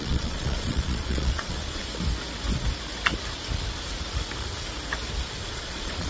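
Pork belly (samgyeopsal) sizzling as it grills: a steady frying hiss with a few sharp pops of spattering fat.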